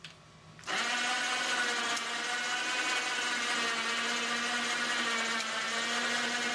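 Electric hoist motor running with a steady hum and whine, switched on suddenly about half a second in.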